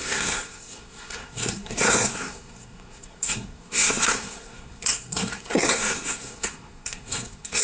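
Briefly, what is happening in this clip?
Dry, crumbly soil scooped by hand from a steel bowl and dropped into a planter pot.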